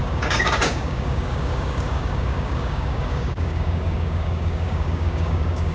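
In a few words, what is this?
semi truck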